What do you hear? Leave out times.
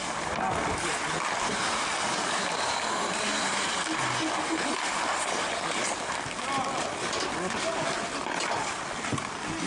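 Ice hockey in play: skates scraping and carving on the ice, with scattered sharp clacks of sticks and puck, and players' voices calling out.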